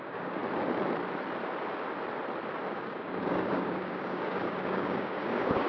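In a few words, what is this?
model airplane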